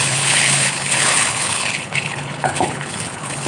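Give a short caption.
Clear plastic gloves crinkling and rustling as hands rub seasoning into a raw whole chicken.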